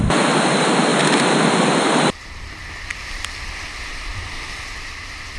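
Whitewater rapids of a high-water glacial river rushing loudly past a kayak. About two seconds in, the sound drops abruptly to a quieter, steady rush of river water.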